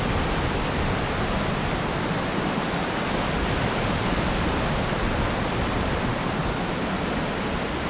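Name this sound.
stream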